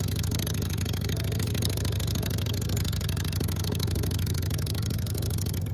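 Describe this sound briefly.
2015 Harley-Davidson Sportster Iron 883's air-cooled 883 cc V-twin idling steadily just after starting.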